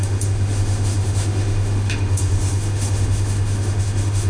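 A lemon half coated in spice salt is rubbed over a fire-roasted corn cob, giving short scratchy ticks and light clinks of a fork against a plate. A steady low hum runs underneath and is the loudest sound.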